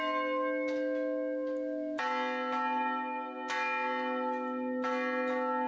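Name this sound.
bell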